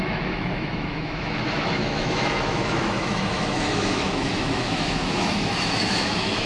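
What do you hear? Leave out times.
Boeing C-17 Globemaster III's four Pratt & Whitney F117 turbofans on low landing approach, gear down.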